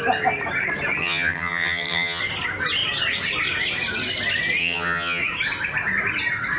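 White-rumped shama (murai batu) singing in a dense, unbroken run of fast, varied chirps, trills and harsh notes.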